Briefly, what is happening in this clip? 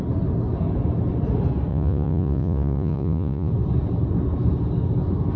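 Steady low rumble of the enclosed court, with a few faint knocks of a handball being hit and striking the walls.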